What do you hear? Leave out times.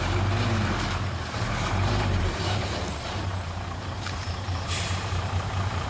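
Diesel engines of heavy earthmoving machinery, a dump truck and excavator, running loud and steady, their pitch rising and falling as they rev under load.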